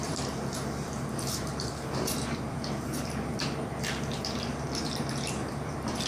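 Thick dark liquid poured from a plastic jug over rusty pliers in a plastic tub: faint dripping and small splashes scattered through, over a steady low hum.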